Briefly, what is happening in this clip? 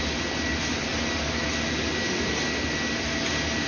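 Steady machine noise from UV flatbed printers running, their fans and vacuum suction whirring evenly, with a faint high steady tone.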